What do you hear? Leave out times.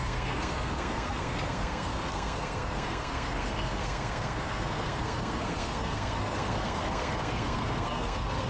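Outdoor park ambience: a steady hush of wind, with a few short, faint bird chirps and scattered faint clicks.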